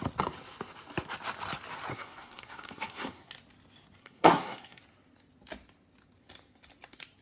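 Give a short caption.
Cardboard blaster box of Panini Mosaic football cards being torn open by hand, a run of short rips and knocks with two sharp loud ones. Its foil-wrapped card packs crinkle and tear in longer stretches.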